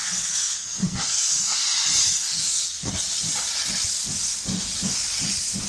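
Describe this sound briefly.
USATC S160 2-8-0 steam locomotive moving off with its cylinder drain cocks open: a loud hiss of steam pulsing with the exhaust beats, the beats quickening.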